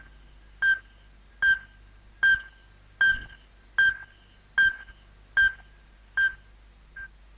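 Epauletted fruit bat calling: about ten sharp, metallic clinks, evenly spaced a little under a second apart, the last one faint.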